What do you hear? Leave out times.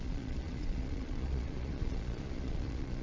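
Steady low rumble of a car driving at highway speed, heard from inside the cabin.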